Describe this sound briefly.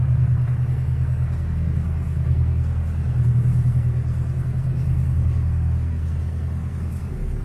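Sightseeing boat's motor running with a steady low drone that swells and eases a little, over a faint hiss of moving river water.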